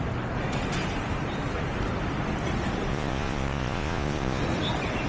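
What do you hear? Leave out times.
Steady outdoor city street ambience: an even background hum, strongest in the low range.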